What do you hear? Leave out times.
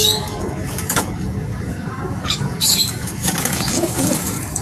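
Domestic pigeons cooing over and over, with wing flaps and short sharp clicks scattered among the calls.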